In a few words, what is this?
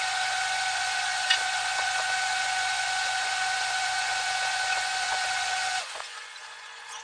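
pen on paper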